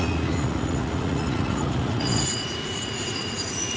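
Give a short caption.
Freight wagons rolling slowly over yard track, a steady rumble with thin, high-pitched wheel squeal.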